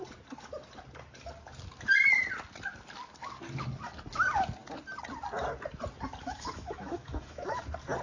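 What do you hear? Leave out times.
Three-week-old Dalmatian puppies whimpering and squeaking.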